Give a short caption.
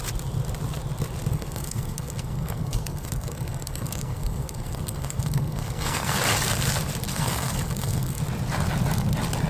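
Small stick fire crackling in a ground-oven pit.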